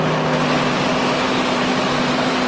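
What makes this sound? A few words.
turboprop engine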